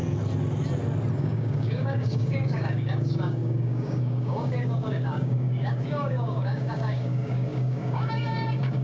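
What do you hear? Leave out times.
A Type 90 main battle tank's diesel engine running steadily with a deep, even hum as the tank drives. People's voices come and go over it.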